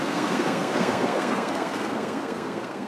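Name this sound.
ocean waves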